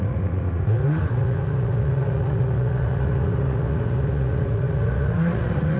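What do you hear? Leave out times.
The 2000 Ski-Doo Summit 800 snowmobile's two-stroke twin engine running under way.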